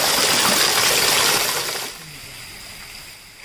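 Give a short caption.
Fountain jets spraying and splashing into a stone basin.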